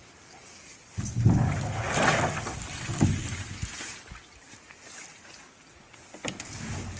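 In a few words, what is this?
bathtub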